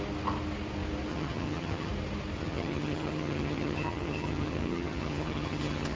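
Steady mechanical hum from a motor-driven machine such as a kitchen fan, with a few faint light clicks.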